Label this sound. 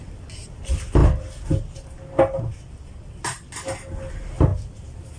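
table knocks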